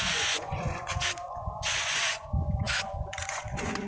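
Aerosol spray-paint can (pilox) hissing in several short bursts, the longest at the start, while a red distance marking is sprayed onto a concrete drain wall.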